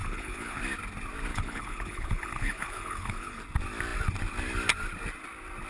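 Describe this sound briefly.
KTM dirt bike engine running under varying throttle as it rides a rough trail, with repeated knocks and jolts from the bumps and wind buffeting the camera microphone.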